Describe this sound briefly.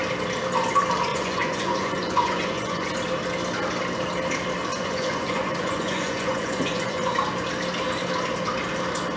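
Steady trickle of moving water with small drips, over a faint steady hum.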